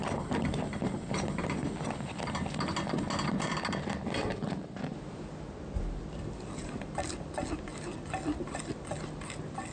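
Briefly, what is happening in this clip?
Wire whisk stirring thick custard cream in a stainless steel saucepan: quick, steady strokes, with the wires ticking and scraping against the pan and the cream slapping wetly.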